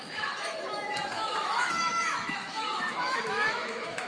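A basketball bouncing on a gym floor, several sharp knocks, amid several people's overlapping voices.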